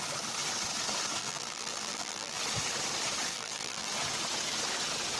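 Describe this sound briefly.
Water cascading and splashing over rocks in a small waterfall: a steady, even rush, strongest in the high hiss of the spray.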